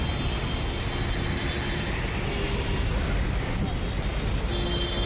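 Street noise of a rally moving along a road: a steady traffic rumble with crowd voices mixed in. A few short steady tones sound around the middle and again near the end.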